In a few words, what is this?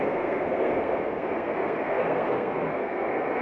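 ocean surf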